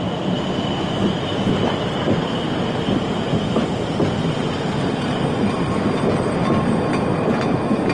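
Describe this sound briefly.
Rügensche Bäderbahn narrow-gauge passenger coaches rolling steadily past close by, their wheels clattering over the rail joints with a faint high squeal now and then.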